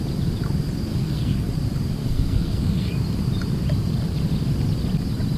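Outdoor ambience: a steady low rumble like wind on the microphone, a thin steady high buzz, and faint short falling chirps every second or so.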